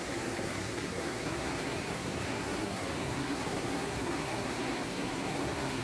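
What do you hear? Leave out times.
A rocky stream rushing in white water over boulders. It makes a steady, unbroken noise.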